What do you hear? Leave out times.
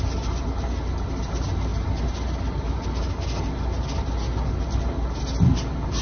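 Cajun seasoning shaken from a canister over a pan: faint scratchy sprinkling over a steady low hum.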